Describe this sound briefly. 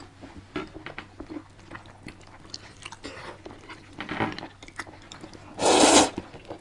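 Close-miked eating sounds: chewing and crunching on crispy deep-fried fish, with small bites and smacks throughout.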